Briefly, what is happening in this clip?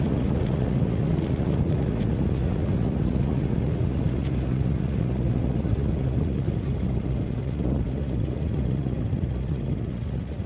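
Honda XRM/RS125 single-cylinder four-stroke engine, bored out to 57 mm with stock carburettor, stage 2 cams and a Raider 150 exhaust, running under way as the motorcycle is ridden. The engine note slowly falls in pitch and gets a little quieter as the bike slows down.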